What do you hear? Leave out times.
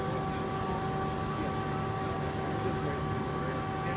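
A vehicle horn, plausibly the burning school bus's own, sounding continuously in one unchanging tone, with faint crackling and distant voices under it.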